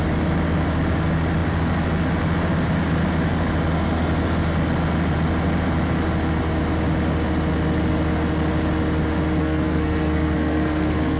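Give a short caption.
Single-engine light aircraft's piston engine and propeller heard from inside the cabin: a loud, steady drone over rushing air noise.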